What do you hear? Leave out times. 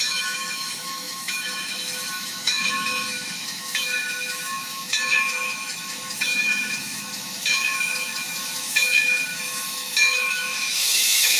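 Steam locomotive No. 60 drifting slowly past a grade crossing with heavy steam hiss, while the crossing bell rings steadily throughout.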